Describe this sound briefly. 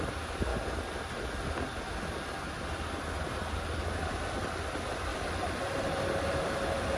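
A car driving along a paved road: steady tyre, road and engine noise with wind on the microphone.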